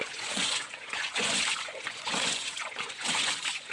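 Water splashing as both hands repeatedly scoop and throw water from a shallow stream, about one splash a second.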